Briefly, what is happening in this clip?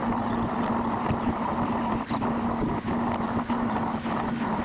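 Close-up whine of a remote-controlled mouse droid's small electric drive motors, with its wheels rolling over pavement and small clicks.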